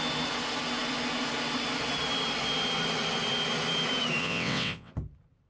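Parkside PSBSA 20-Li B2 cordless drill-driver in first gear driving a hex-head screw into a block of old timber through a socket. It runs steadily with a high whine, which drops in pitch as the screw seats, then stops about four and a half seconds in.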